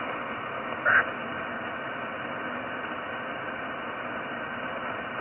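Shortwave amateur radio transceiver in upper-sideband mode on the 15-metre band, giving a steady hiss of band noise through its speaker between calls. About half a second in there is a brief, slightly louder snatch of signal.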